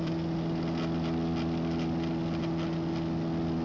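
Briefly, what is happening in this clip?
Turboprop engine and propeller of a Saab airliner in flight, heard from inside the cabin next to the propeller: a loud, steady drone with a strong, unchanging propeller hum.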